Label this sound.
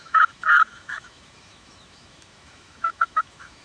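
turkey call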